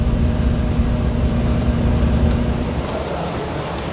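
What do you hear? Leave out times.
Bus engine running with a low, steady rumble and a faint steady hum.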